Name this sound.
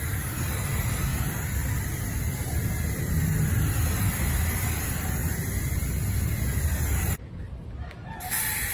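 spray can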